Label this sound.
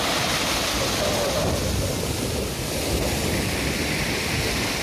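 ocean waves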